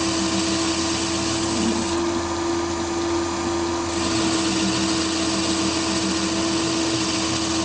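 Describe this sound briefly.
Metal lathe running steadily, with a constant hum and a high whine, as the tool takes a turning cut along the register diameter of a backplate blank.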